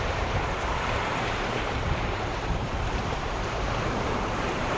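Rough surf washing steadily on the shore, with wind rumbling on the microphone.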